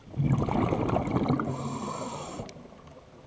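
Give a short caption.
A scuba diver breathing through a regulator underwater.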